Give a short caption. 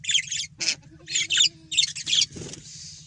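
Budgerigars chirping and chattering in quick, scratchy bursts that come in three spells with short lulls between.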